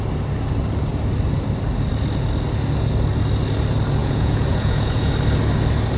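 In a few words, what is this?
boat engine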